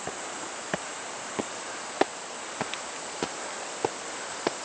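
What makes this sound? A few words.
insects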